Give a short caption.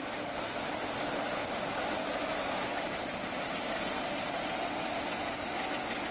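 Class 47 diesel locomotive's Sulzer twelve-cylinder engine running steadily.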